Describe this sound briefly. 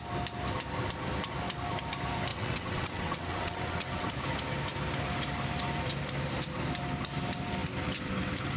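Railway level-crossing warning alarm sounding.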